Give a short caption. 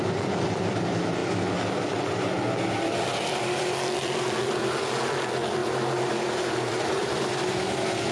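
A field of asphalt modified race cars' V8 engines running hard at racing speed, a loud continuous engine noise whose pitch rises and falls several times as the pack goes round.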